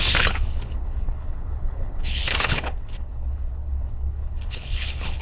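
Paper rustling as a ring binder is handled, in short sweeps at the start, about two and a half seconds in, and in a quick cluster near the end, over a steady low hum.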